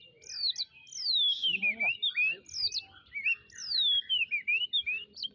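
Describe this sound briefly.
Oriental magpie-robin singing: rapid, varied whistles and chirps in long bursts.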